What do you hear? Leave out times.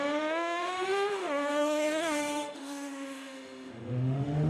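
Motorcycle engine revving hard as the bike accelerates away.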